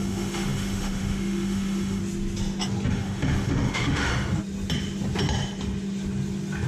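Dishes, bowls and cutlery clinking and clattering as they are washed and dried at a kitchen sink, with a steady low hum underneath.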